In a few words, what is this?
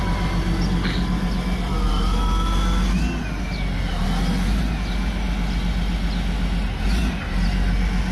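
wheel loader engine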